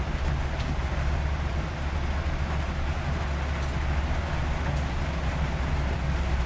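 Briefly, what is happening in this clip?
Steady rain falling.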